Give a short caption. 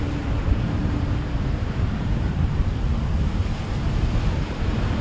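Wind buffeting the microphone over a steady wash of waves and surf. A faint low boat-engine drone comes and goes beneath it.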